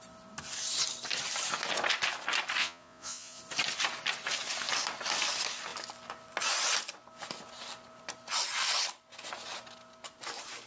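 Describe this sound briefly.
A brush scrubbing neatsfoot oil onto a veg-tan leather knife sheath: repeated scratchy brushing strokes.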